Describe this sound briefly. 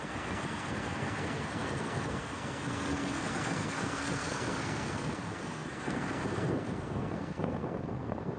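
Steady road traffic noise: car engines and tyres running close by on a busy road.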